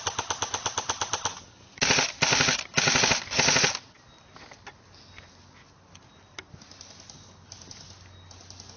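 Airsoft guns firing on full auto: a long, rapid burst that stops about one and a half seconds in, then four short, much louder bursts fired close by, then fainter bursts from farther off.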